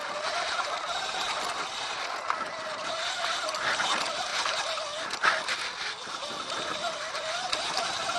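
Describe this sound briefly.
Electric dirt bike motor whining, its pitch rising and falling with the throttle as the bike climbs a rocky trail, over the rattle and crunch of tyres and chassis on loose rock.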